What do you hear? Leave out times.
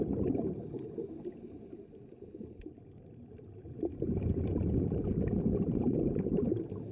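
Underwater breathing through a diving regulator.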